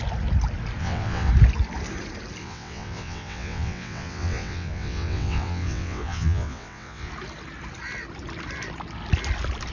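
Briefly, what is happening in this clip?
Open-air ambience at the water's edge: wind rumbling on the microphone in uneven gusts over a faint wash of water.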